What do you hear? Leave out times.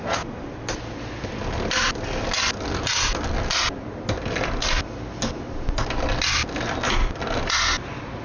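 Small magnetic balls clicking and snapping together as they are handled and placed, in irregular runs of sharp clicks with short rattles.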